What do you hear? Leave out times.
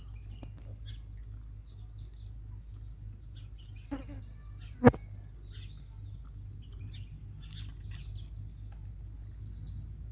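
Small birds chirping in short, scattered calls over a steady low hum.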